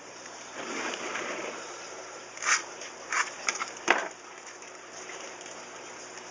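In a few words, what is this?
water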